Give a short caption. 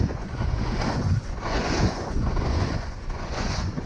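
Wind rushing over a chest-mounted GoPro's microphone while skis scrape and hiss across groomed snow.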